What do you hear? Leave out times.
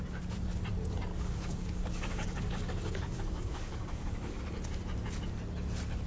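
Large black poodle panting close to the microphone.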